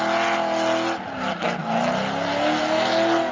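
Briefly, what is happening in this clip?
Drift car sliding through repeated drifts: the engine revs up and down in long sweeps while the tyres spin and squeal against the tarmac.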